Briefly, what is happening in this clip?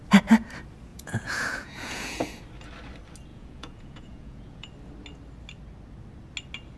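Light clinks and taps of chopsticks and spoons on porcelain bowls at a meal, scattered faint ticks over a quiet room.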